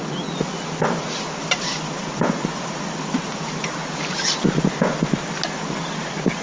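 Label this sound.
handling noise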